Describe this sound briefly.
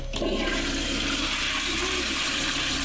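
A restroom toilet flushes.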